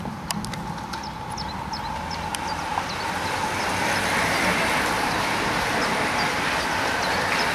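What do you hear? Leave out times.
A large pack of road-racing bicycles sweeping past.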